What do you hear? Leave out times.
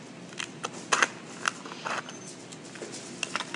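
A plastic iced-coffee cup being handled.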